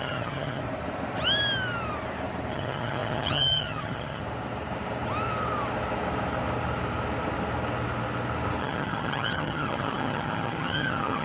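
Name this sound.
kitten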